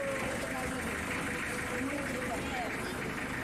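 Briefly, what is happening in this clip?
Several people's voices talking and calling out over the steady hum of a small pickup truck's engine idling.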